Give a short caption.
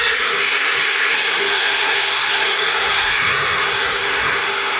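DIY CNC drilling machine running while drilling holes in a printed circuit board.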